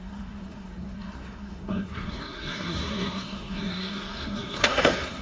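Mice squeaking for about three seconds, then a sharp clatter in two quick hits about four and a half seconds in as a mouse drops through a plastic bottle funnel into a homemade box trap.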